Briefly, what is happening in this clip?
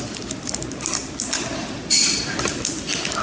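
Scissors cutting clear plastic toy packaging: faint, irregular snips and clicks as the blades close on the stiff plastic.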